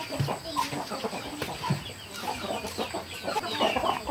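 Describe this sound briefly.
Chickens clucking, a scatter of short, irregular calls.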